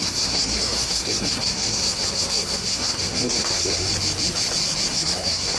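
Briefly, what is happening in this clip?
A steady, high-pitched chorus of insects, a rapid pulsing chirr that carries on without a break.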